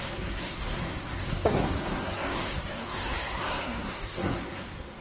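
Large building fire burning with a steady low rumble, with a sharp crack a little under two seconds in and wind buffeting the microphone.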